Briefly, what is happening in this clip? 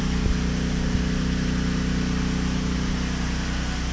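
A 7000-running-watt gasoline generator running with a steady engine hum while it powers the aquarium pumps.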